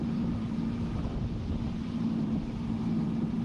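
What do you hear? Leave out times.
Combine harvester running with a steady machine drone.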